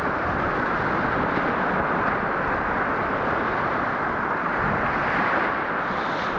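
Whitewater rapid rushing and churning around a kayak in a loud, steady roar of river water, heard up close.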